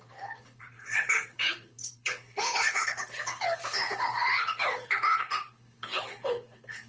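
A baby laughing hard in repeated bursts of belly laughter, over a steady low hum.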